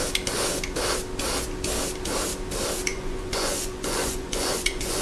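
Gravity-feed Iwata HP-C airbrush spraying paint in short, quick bursts, about three a second, its hiss starting and stopping as the trigger is worked for detail around the lure's head. A faint steady hum runs underneath.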